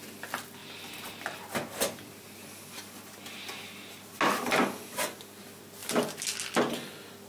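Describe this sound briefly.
Scattered clicks and knocks of kitchen things being handled, in a small tiled room.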